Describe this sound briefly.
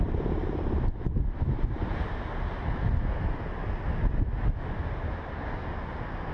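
Wind buffeting the microphone in gusts, with the wash of surf breaking below the cliff underneath it.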